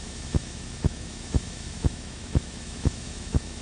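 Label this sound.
hum and clicks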